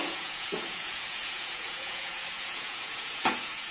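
Chopped bathua (chenopodium) greens sizzling in oil in a kadhai. A steel spatula scrapes the pan near the start, and there is a sharp clink near the end.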